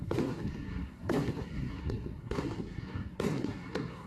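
Aerial fireworks bursting overhead: a run of about six sharp bangs over a low rumble, easing off near the end.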